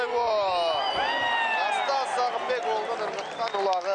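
Excited male sports commentator's voice, with one long drawn-out call in the middle.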